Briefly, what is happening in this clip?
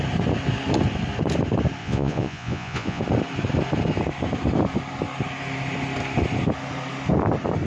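Wind buffeting the microphone, heard as an uneven rumbling rush with irregular bumps from the phone being handled.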